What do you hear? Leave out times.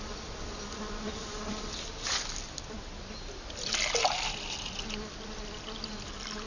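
Flies buzzing close by, coming and going.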